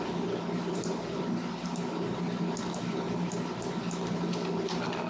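Scattered clicks of a computer mouse and keyboard, irregular and a few a second, over a steady low hum.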